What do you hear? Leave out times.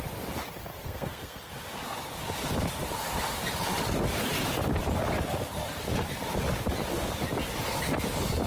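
Container freight train passing through.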